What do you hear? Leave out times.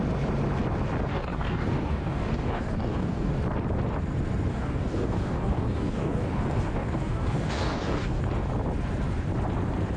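Motorcycle engine running at steady speed under a heavy rush of wind noise on the camera microphone while riding.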